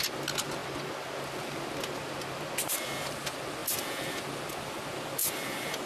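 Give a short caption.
TIG welding arc on a steel bracket: a steady buzzing hiss over a low hum.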